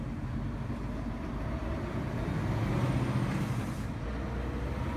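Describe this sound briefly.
Scania heavy trucks' diesel engines running as they pull away and drive past, the engine note rising and falling with the revs, with tyre and road noise.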